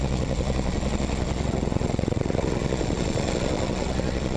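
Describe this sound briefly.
Boeing CH-47 Chinook tandem-rotor helicopter running loud and steady, its rotor beat continuous.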